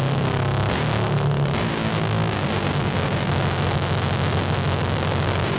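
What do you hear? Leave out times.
A loud, steady low drone under a hiss.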